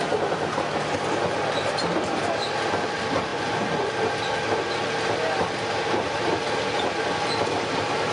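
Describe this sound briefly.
Open utility vehicle's engine running steadily with a droning whine, while the vehicle's frame and seats rattle and clatter over a rough dirt track.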